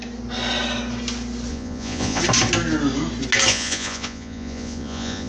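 Kitchen clatter at a toaster oven: a few light metal clicks and knocks, the sharpest about three and a half seconds in, over a steady low hum.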